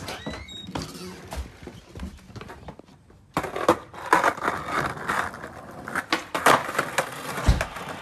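Skateboard on a brick-paver patio: wheels rolling and the board clacking and slapping down in a string of sharp impacts, with a heavy thud near the end. Before that, scattered knocks and footsteps, with a short squeak early on.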